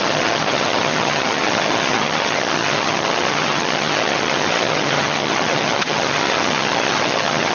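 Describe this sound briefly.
Mountain stream rushing through a narrow rock gorge: a loud, steady rush of white water.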